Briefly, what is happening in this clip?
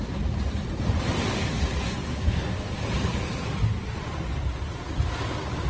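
Strong gusting wind and heavy rain of a severe thunderstorm, surging in waves, with the wind buffeting the microphone as a deep rumble.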